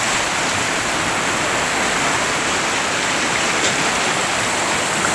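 Swollen river in flood, fast brown water rushing and churning around a fallen log and debris: a steady, even rush of turbulent water.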